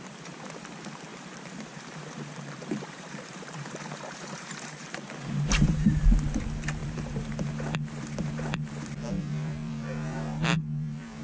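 Light rain pattering, then about halfway through a small boat motor starts up and runs with a low steady hum. A few sharp clicks come over it.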